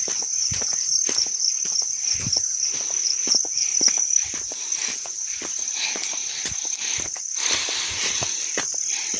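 Steady high-pitched drone of insects in the forest, with footsteps and small knocks on a dirt trail throughout.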